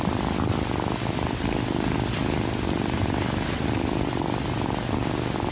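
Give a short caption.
A three-month-old Ragdoll kitten purring quietly and steadily while being stroked.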